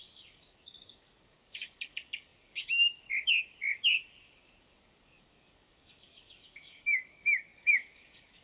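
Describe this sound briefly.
Songbirds singing and calling.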